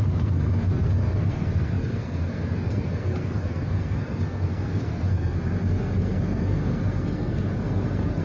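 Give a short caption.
A car's engine and road noise heard from inside the moving car: a steady low hum.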